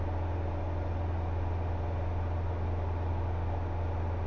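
Propeller-driven light aircraft's engine and propeller droning steadily at cruise power, heard from inside the cockpit, with a strong low hum under it.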